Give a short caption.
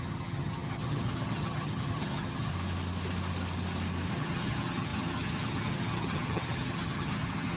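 International Axial-Flow combine harvesting wheat: a steady low engine drone with the hum of its threshing machinery.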